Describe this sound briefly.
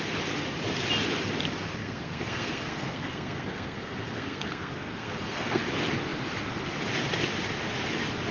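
Steady rushing outdoor noise that swells and fades gently.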